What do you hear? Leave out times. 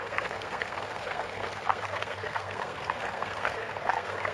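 Steady running water like a babbling stream, an even trickling rush with little bass that keeps on without change.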